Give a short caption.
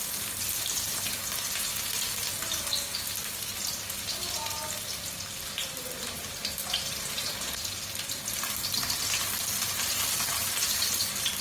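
Chopped aromatics and red chilli frying in hot oil in a non-stick wok.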